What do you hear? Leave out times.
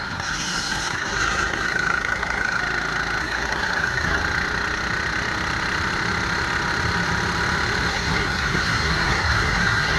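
Rental go-kart engine running under throttle, heard from on board the kart.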